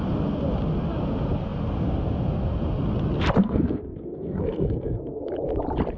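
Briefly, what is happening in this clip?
Loud rushing and churning water from a waterfall plunge pool, the current pouring around the person standing in it.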